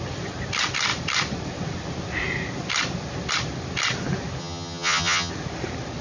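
Camera shutter clicking about nine times at irregular intervals, some in quick runs of two or three, as photos are taken.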